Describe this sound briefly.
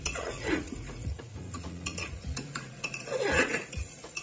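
A metal spoon stirring chicken and vegetables in an aluminium pressure cooker, scraping and clinking against the pot at an irregular pace, over a steady sizzle.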